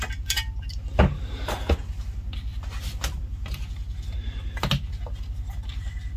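Scattered light clicks and knocks from handling an opened hard disk drive, as the top cover is set down and fingers move over the head assembly and base, over a steady low hum.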